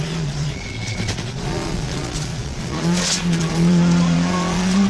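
Rally car engine heard from inside the cabin on a gravel stage: the revs drop briefly about a second in, then climb and hold high and loud from about three seconds in as the car accelerates. A short loud rattle, gravel striking the car, comes just after the revs rise.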